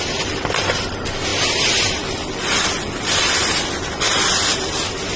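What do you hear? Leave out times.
Thin plastic carrier bag crinkling and rustling as hands handle it, in repeated irregular bursts.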